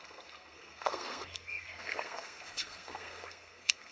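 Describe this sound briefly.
Shallow stream flowing: a steady, soft rush of water.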